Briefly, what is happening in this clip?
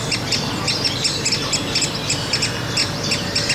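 Great spotted woodpecker nestlings begging from the nest hole.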